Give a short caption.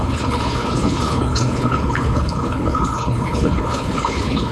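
Water trickling and dripping in a running reef aquarium, a continuous crackle of small drips and splashes over a steady low hum.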